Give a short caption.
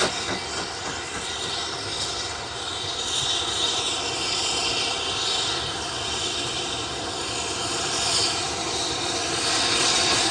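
Steam locomotive 70000 Britannia, a BR Standard Class 7 two-cylinder Pacific, working a train as it approaches and growing steadily louder.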